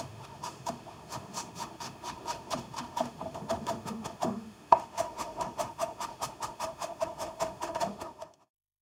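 Kitchen knife rapidly chopping garlic on an end-grain wooden cutting board: even knife strikes against the wood at about four a second. One much louder knock about four and a half seconds in, and the chopping cuts off suddenly near the end.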